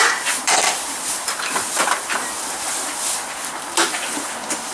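A few clicks and knocks from a metal Böckmann tack locker being handled, its latch worked and its doors opened, with a sharper knock about three and a half seconds in.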